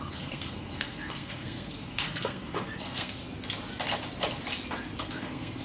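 Small scattered clicks and taps of a metal spoon and clam shells against a ceramic plate as the clams are eaten, over a faint steady background noise.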